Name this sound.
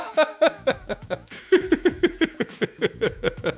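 laughter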